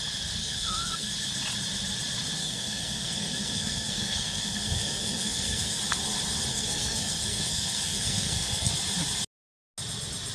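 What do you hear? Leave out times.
Steady high-pitched insect chorus.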